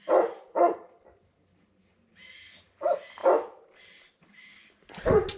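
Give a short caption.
A dog barking: short barks in pairs.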